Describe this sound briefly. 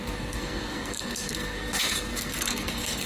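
Egg omelette cooking in a frying pan on a gas stove.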